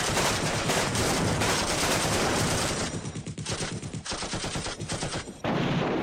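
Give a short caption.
Loud, dense, continuous machine-gun fire.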